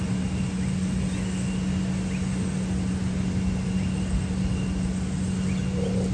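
A steady low mechanical hum over a low rumble, with a few faint, short, high bird chirps and a brief low bump near the end.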